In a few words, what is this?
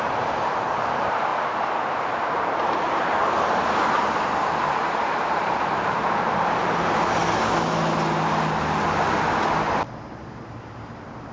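traffic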